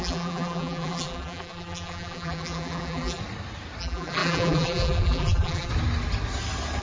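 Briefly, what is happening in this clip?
Front-loader garbage truck's diesel engine running as the truck creeps up to a bin.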